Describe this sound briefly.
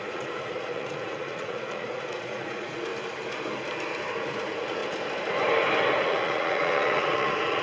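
A Lionel O-gauge FT diesel passenger train running on three-rail tubular track: a steady rumble of its electric motors and metal wheels on the rails.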